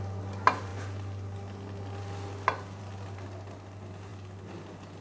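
Paneer cubes being dropped by hand into a steel pot of cooked spinach gravy on the stove, with two sharp clinks about two seconds apart over a steady low hum.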